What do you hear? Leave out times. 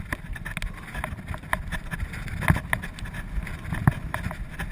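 Mountain bike running fast down a rough dirt trail: a steady rumble of tyres and wind on the microphone, with frequent sharp knocks and rattles as the bike goes over bumps.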